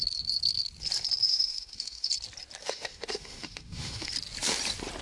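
Clicks and rustles of small plastic fishing tackle being handled, the sharpest click about four and a half seconds in, over a steady high chirring in the background and a low rumble of wind on the microphone.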